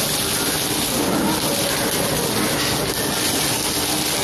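Low, crackly sizzling of hot oil in a kadai as cooked rice is tipped in on top of fried onion, garlic and dried red chillies.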